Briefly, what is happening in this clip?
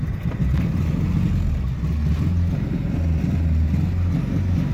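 Rear-mounted air-cooled V4 engine of a ZAZ-965 Zaporozhets heard from inside the cabin.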